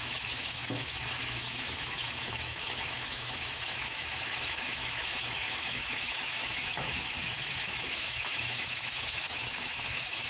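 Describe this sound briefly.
Longganisa sausages sizzling steadily as they fry in a pan, with a few light clicks of tongs and a spatula against the pan.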